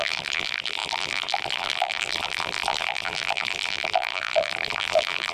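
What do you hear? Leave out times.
Three raw eggs beaten with a wire whisk in a glass bowl: a rapid, steady clatter of the whisk against the glass.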